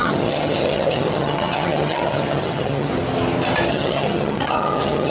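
Tin cans and plastic bottles hung on costumes clinking, scraping and rattling as they are handled and tugged on strings, with a few short squeaky tones near the end.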